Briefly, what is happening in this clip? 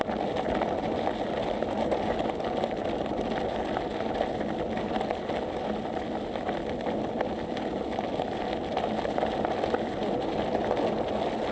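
Steady rushing noise of riding a bicycle: wind buffeting the microphone over the rumble of tyres on the road, with scattered small rattles.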